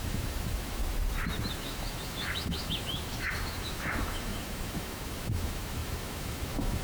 Soundscapes > Nature
nature in Norway
bee, fly, norway